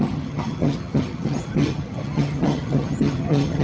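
Passenger train's wheels clacking over rail joints as it runs along the platform, heard from aboard the coach over a steady rumble; the knocks come faster and louder toward the end.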